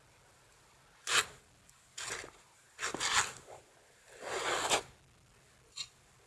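Short scraping and rubbing noises from handling right at the microphone while a glass jar is moved about, about five separate scrapes with quiet in between.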